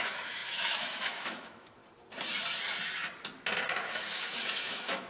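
Stainless-steel wire dehydrator rack scraping along the metal rails of a Cosori dehydrator as it is pushed in, in three long slides with metal clinks between them, then a duller knock near the end.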